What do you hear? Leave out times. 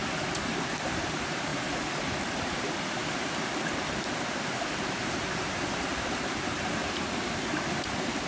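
Steady rushing hiss of running water, like a small forest stream, with a few faint clicks on top.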